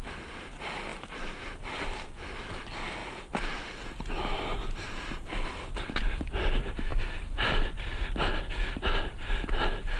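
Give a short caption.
A hiker panting hard while climbing steep stairs fast, close to the camera microphone.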